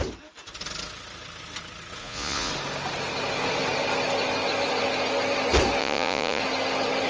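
A sharp click, then a small motor spins up about two and a half seconds in and runs steadily with an even hum. A single knock comes about five and a half seconds in.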